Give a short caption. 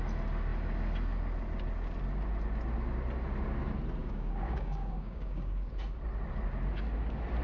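Expedition truck's engine running as it drives along a road, with steady engine and road noise.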